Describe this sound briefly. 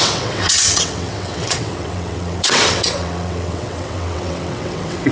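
Jörg Sprave's Fenris bow, set to full power, shooting arrows in quick succession: a series of sharp snaps.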